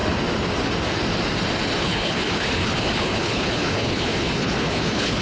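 Steady roadside rushing noise of passing highway traffic picked up by a police body camera's microphone, even and unbroken.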